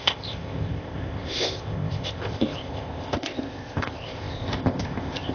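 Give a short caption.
Scattered metallic clinks and knocks, about ten at irregular intervals, as a towing light bar and its cable are handled and set against a box truck's steel rear bumper, over a steady low hum.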